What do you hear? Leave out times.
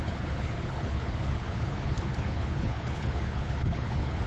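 Steady low rumble with a few light clicks and taps from hand work in a car's under-hood fuse box.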